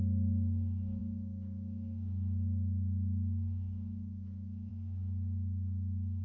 Malines, Belgique - Mechelen big bell
The eight tons bell of the Mechelen cathedral, recorded solo in the tower. The bell comes from the bellfounder ALJ Van Aerschodt. It's called Salvator, and date is 1844.
Mechelen, Belgium, 6 August 2014